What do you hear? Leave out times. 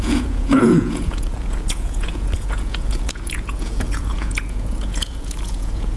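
Close-miked eating: chewing and biting with many short crunches and mouth smacks as roast duck and crisp sides are eaten by hand, over a steady low hum.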